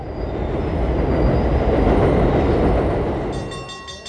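Elevated subway train passing overhead on steel trestle tracks: a heavy rumble that swells to a peak midway and then eases off. A high, steady wheel squeal sets in near the end.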